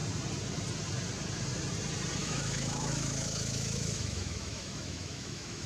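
A motor vehicle's low engine rumble, swelling about two and a half seconds in and then fading away.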